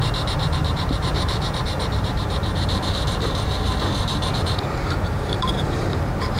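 Steel cabinet scraper blade rubbed on a diamond sharpening plate, a faint, quick, even rasping that stops about four and a half seconds in, followed by a light click. The corner of the blade is being rounded over so that it won't dig into the wood.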